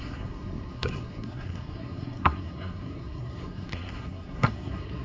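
Books being handled and laid out by hand: four short, sharp taps and knocks of the covers over a low steady hum.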